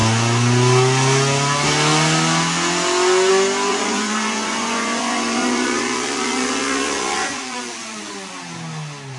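Honda B20VTEC four-cylinder engine in a Civic making a full-throttle chassis-dyno pull in third gear, revs climbing steadily. About seven and a half seconds in the throttle closes and the revs fall away.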